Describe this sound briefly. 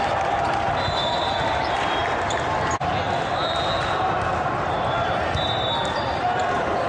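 Volleyball hall din: volleyballs being struck and bouncing over a steady murmur of many voices, echoing in a large hall, with frequent sharp knocks and recurring brief high-pitched chirps.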